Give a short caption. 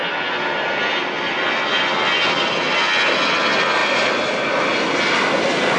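Jet airliner passing close by.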